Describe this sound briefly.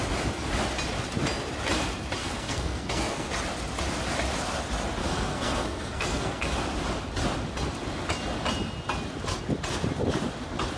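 Autorack freight cars rolling past.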